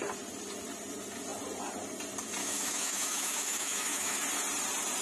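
A click as the kettle is picked up, then, about two and a half seconds in, a loud steady hiss starts as boiling water is poured from the kettle into a hot, oiled frying pan, sizzling and steaming. A steady rushing noise runs underneath throughout.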